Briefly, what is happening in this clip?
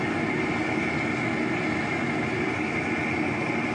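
LPG gas torch burning steadily while heating aluminium for casting.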